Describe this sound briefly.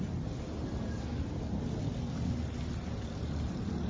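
Steady low outdoor rumble with a few faint ticks.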